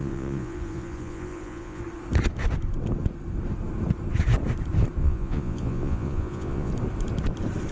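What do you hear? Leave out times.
Wind buffeting the microphone of a camera on a moving bicycle, heard as a loud, gusty low rumble mixed with tyre and road noise.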